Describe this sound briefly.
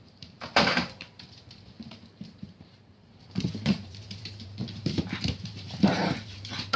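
Cairn terrier puppies playing, giving short barks and whimpers at irregular moments.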